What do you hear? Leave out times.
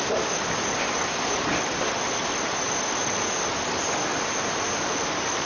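Insects chirring steadily at one high pitch.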